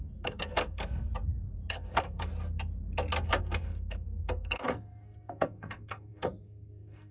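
Irregular metallic clicks and clinks of truck front-suspension parts (steering knuckle, control arm, ball joint) being handled and fitted by hand, over a low steady rumble that stops about four and a half seconds in.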